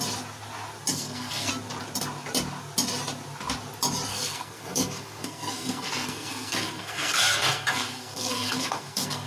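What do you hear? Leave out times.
Peanuts sizzling as they fry in ghee in an aluminium kadhai. A metal wire skimmer stirs them, clicking and scraping against the pan many times.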